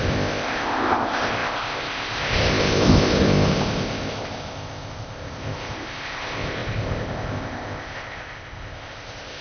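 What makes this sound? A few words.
sea waves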